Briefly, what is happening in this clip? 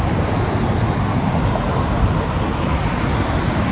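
Steady city street traffic noise: cars and other vehicles passing in a continuous rushing hum.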